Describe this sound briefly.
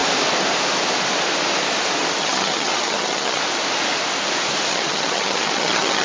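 Steady rushing hiss of wind and open sea heard from high on a moving cruise ship, the choppy Pacific and the ship's bow wave washing without break. A faint steady low hum runs underneath.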